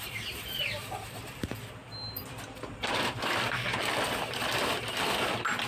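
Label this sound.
plastic bag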